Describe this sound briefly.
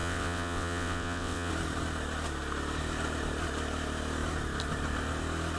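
KTM Freeride 350's single-cylinder four-stroke engine running under a constantly changing throttle, the revs dropping and picking up again several times.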